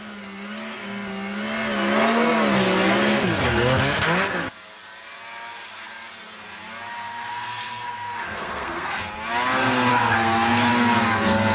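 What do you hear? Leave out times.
Ski-Doo Summit snowmobile engines revving up and down as the sleds plough through deep powder snow.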